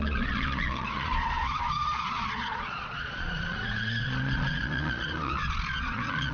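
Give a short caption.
Infiniti sedan doing donuts: its tires screech almost without a break while the engine revs up again and again underneath.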